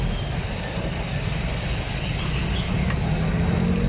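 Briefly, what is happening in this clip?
Road traffic.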